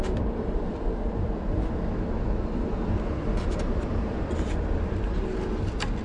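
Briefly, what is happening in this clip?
A steady low rumble of background machine noise, with a few light clicks and crackles from the clear polycarbonate car body being handled.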